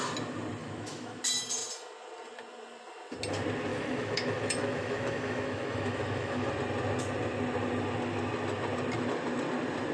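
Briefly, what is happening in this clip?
Sharp metallic clinks of steel bar stock against the bending die of a bar-bending tool, several times, over a steady mechanical running noise.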